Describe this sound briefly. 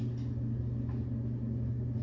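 A steady low hum, the loudest sound throughout, with faint scattered clicks of a hand screwdriver driving screws into a board.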